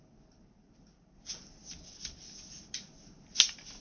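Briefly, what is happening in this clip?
Wooden loom for bark-fibre cloth being worked by hand: scattered dry clicks and knocks of the wooden parts against the warp, with light rustling of the fibres.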